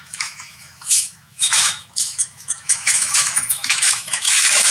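Dry fallen leaves rustling and crackling under macaques moving about, in short irregular scuffs that build to a longer, louder rustle about four and a half seconds in.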